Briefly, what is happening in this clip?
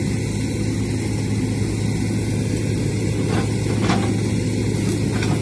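Hydraulic excavator's diesel engine running steadily under working load while the bucket digs into soil and brush.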